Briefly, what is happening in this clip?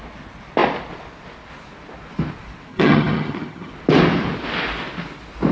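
Fireworks going off: about seven separate sharp bangs, each trailing off in an echo.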